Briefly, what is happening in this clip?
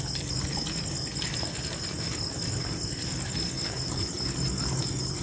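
Crickets chirping steadily and shrilly, over a low rumble with a few faint scattered clicks.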